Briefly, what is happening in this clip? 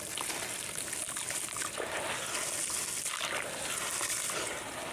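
Hands crumbling a wet lump of gritty red dirt over a tub of muddy water.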